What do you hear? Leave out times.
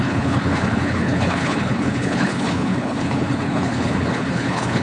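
Mercedes V8 diesel engine of a Neoplan N116 Cityliner coach running steadily under way, heard from inside the cab.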